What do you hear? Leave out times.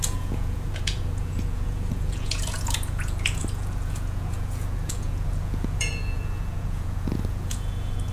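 Wet, squeezed grated potato dropping into batter in a steel bowl, with scattered short wet pats and drips over a steady low hum.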